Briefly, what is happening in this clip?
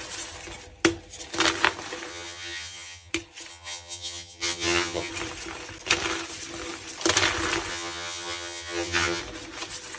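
Blocks of reformed gym chalk being crushed by hand: irregular dry crunches and crumbling as the pressed chalk cracks and breaks apart into loose powder.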